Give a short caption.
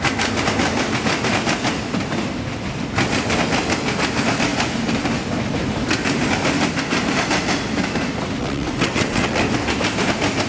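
Train cars rolling past close by.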